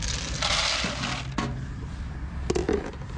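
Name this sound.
cat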